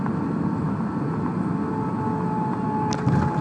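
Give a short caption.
Cabin noise of a jet airliner on final approach: steady engine whine in several tones over a constant rush of airflow.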